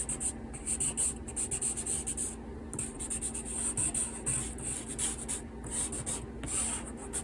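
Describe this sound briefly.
Graphite pencil scratching across drawing paper in a run of quick, repeated sketching strokes with brief pauses between them.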